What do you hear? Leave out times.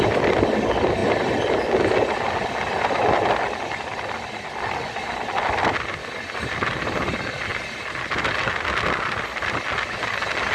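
Passenger train running at speed through a rock tunnel, with steady wheel-on-rail noise close up at the open door and occasional clicks of wheels over rail joints.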